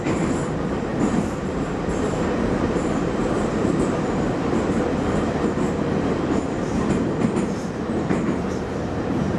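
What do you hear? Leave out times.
Interior of a Moscow Metro 81-717.5 car running through the tunnel: a steady rumble of wheels on rail, with thin high squeals.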